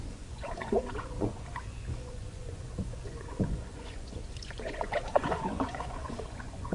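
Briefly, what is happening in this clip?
Kayak paddle strokes on calm river water.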